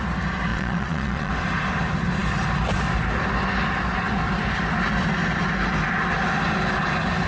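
Steady low vehicle rumble heard inside a car cabin, with one sharp click about two and a half seconds in.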